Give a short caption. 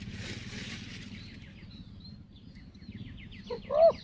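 Spotted doves cooing.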